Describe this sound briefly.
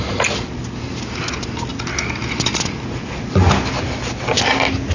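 Scattered light metallic clicks and taps of steel bolts, washers and nuts being fitted and turned by hand in the slots of a mini lathe's motor mount, over a faint steady hum.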